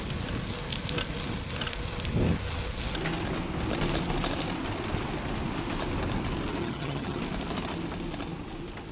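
Wind noise on a handlebar-mounted camera microphone as a bicycle rolls along at speed, with rattles and clicks from the bike over bumps. It fades out near the end.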